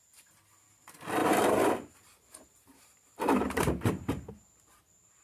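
Two scraping sounds of wooden boards being handled, each under a second long and about two seconds apart.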